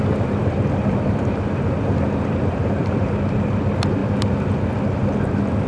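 Fishing boat's engine idling steadily, a low even hum over water noise, with two short clicks about four seconds in.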